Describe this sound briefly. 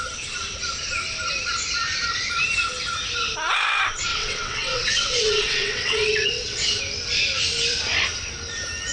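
Rainforest ambience: many birds chirping and calling over a steady high insect drone, with a rapid pulsing trill and repeated low whistled notes.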